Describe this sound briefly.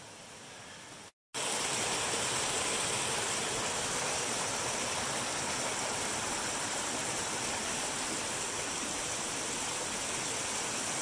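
Shallow rocky creek rushing steadily over stones and small icy cascades.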